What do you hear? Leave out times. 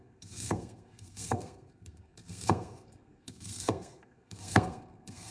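Kitchen knife slicing a raw onion on a bamboo cutting board.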